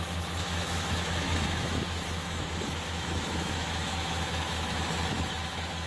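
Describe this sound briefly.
Kubota R1-551 rice combine harvester running steadily under load as it cuts and threshes: a constant low diesel engine hum with a dense mechanical clatter over it, swelling and easing a little as the machine moves along.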